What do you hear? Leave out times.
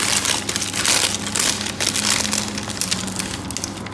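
Disposable plastic piping bag crinkling as it is squeezed and twisted to pipe choux pastry dough, with irregular crackles throughout.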